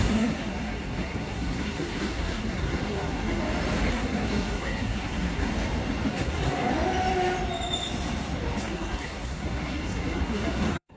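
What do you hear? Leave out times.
Container freight train rolling past over station switches: wagons rumbling and rattling, with some wheel squeal on the curved track.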